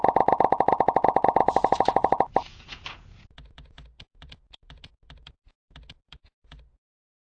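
A fast, even run of clicks with a buzzy tone, about a dozen a second for nearly three seconds, then a short hiss and a string of separate ticks, like typing, that thin out and stop.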